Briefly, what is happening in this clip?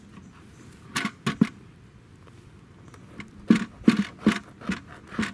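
Knife sawing through the hard seeded crust of a large cob loaf.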